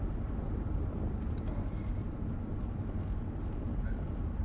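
Steady low road and engine rumble of a moving car, heard from inside the cabin through a phone's microphone.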